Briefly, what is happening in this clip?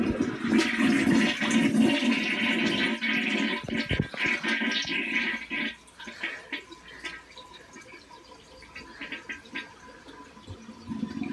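A toilet flushed with its lever handle.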